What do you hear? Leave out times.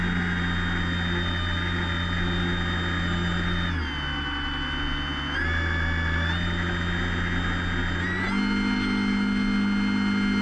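Electric motor and propeller of a Multiplex EasyStar II radio-control plane, running with a steady whine. Its pitch steps to new levels as the throttle changes.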